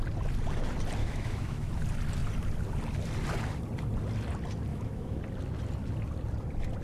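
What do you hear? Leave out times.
Wind buffeting the microphone in a low rumble, with choppy sea waves washing onto a stony shore.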